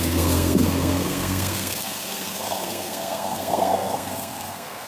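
Guinea pigs munching on a pile of fresh-pulled weeds: a soft, crackly chewing and rustling of the greens. A low mechanical hum stops suddenly about one and a half seconds in.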